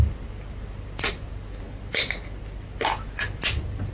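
Black plastic screw cap on a small hot sauce bottle being twisted open by hand, giving five sharp clicks as the seal cracks and the cap turns, the last three in quick succession.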